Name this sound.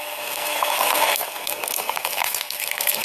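plastic shredder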